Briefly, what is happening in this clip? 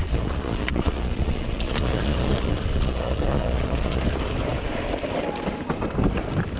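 Wind buffeting the microphone of a camera on a mountain bike descending a dirt singletrack at speed, a steady rumble, with tyre noise on the loose dirt and frequent small knocks and rattles as the bike runs over bumps.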